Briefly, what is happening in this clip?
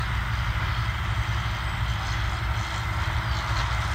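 Distant John Deere 8320 tractor's six-cylinder diesel running steadily while pulling a large square baler.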